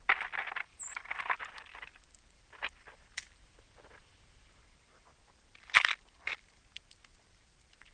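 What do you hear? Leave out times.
Songbirds foraging for sunflower seeds in snow right beside the camera: scratchy rustles and sharp clicks and cracks of bills on seeds and snow.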